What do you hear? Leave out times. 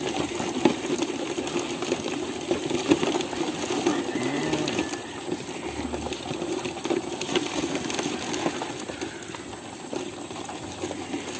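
Scattered small clicks and rustles from a crab being handled and tied with a dry leaf strip, over a steady low hum.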